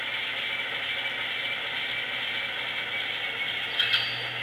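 HO-scale Baldwin Centipede model diesel locomotive creeping slowly in reverse, giving a steady mechanical chatter of its motor and gears mixed with engine sound from its small onboard speaker. Two sharp clicks come about three and a half seconds in.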